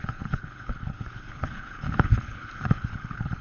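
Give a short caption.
Yamaha XT225 Serow's single-cylinder four-stroke engine running steadily as the dirt bike rides along a rutted, muddy trail, with frequent knocks and thuds from the bumps.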